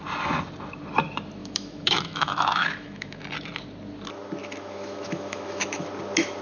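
Ring-pull lid of a tin can of baked beans torn open in two scraping pulls, then softer scrapes and taps of a spoon stirring the beans inside the tin.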